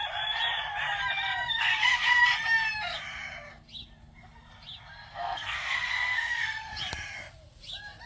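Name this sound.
rooster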